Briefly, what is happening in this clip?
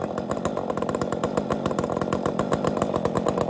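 Two-stroke Husqvarna chainsaws cutting through a large log under load, the engine pitch wavering.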